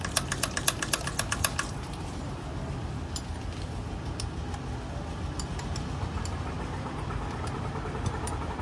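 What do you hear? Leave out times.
John Deere 5405 tractor's diesel engine running at idle.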